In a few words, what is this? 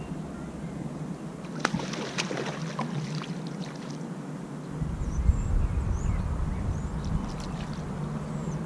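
wind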